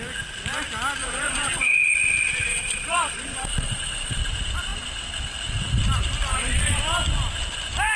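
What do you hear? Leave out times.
Football players and onlookers shouting during play, with a short, steady whistle blast.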